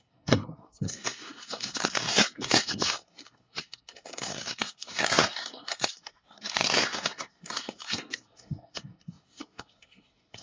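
Foil trading-card pack being torn open and its wrapper crinkled, in several bursts of ripping and rustling, with sharp clicks of cards being handled in between.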